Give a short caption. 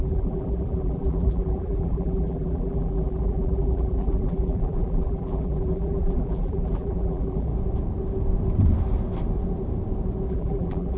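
Cabin noise of an Airbus A330-300 taxiing, heard from a window seat: the engines at taxi power make a steady low drone with a constant humming tone.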